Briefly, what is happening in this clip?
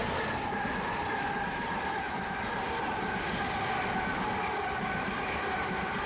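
Electric multiple-unit trains, a Gatwick Express Class 387 and a Thameslink Class 700, running past close by with a heavy rumble and a steady high-pitched whine that sinks slightly in pitch.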